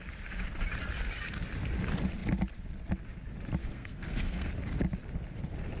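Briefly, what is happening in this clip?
Mountain bike ridden along a dirt forest trail: wind buffeting the microphone over the rumble of the tyres on the dirt and the rattle of the bike.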